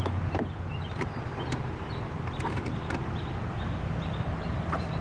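Light clicks and taps of a hand on a car's rear door trim and handle, the loudest a single sharp click about half a second in. They sit over a steady low background hum.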